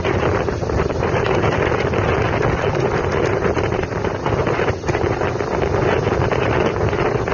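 Wind buffeting the microphone of a camera worn by a motorcycle rider at motorway speed, a steady fluctuating rush over the low running noise of the bikes and road.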